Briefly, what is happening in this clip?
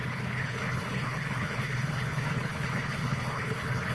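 Claas Dominator 58 combine harvester running steadily at work, its engine sound growing slowly louder as it comes closer.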